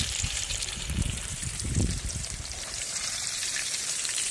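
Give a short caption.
Pomfret frying in hot oil in an iron wok, a steady crackling sizzle.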